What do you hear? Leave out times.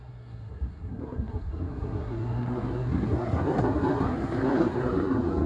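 Pickup truck with a front-mounted snowplow blade pushing snow.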